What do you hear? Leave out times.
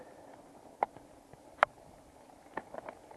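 Mountain bike ridden along a trail: rolling tyre and wind noise growing steadily louder, with several sharp clicks and knocks from the bike.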